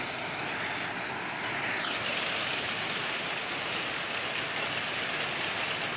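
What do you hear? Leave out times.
Plasser ballast cleaning machine working along the track: its diesel engines, excavating chain and conveyors make a loud, steady din of machinery and rattling stone.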